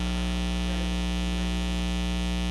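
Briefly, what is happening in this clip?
Loud steady electrical buzz with many overtones, growing slowly louder, with a faint distant voice underneath.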